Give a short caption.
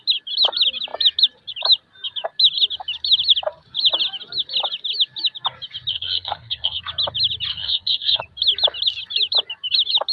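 A brood of chicks peeping without pause in rapid high cheeps.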